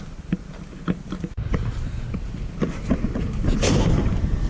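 Footsteps on an indoor gym floor, a step about every half second, then a loud clunk of a door being pushed open near the end.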